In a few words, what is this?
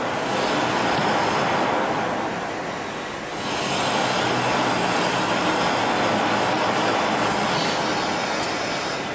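factory machinery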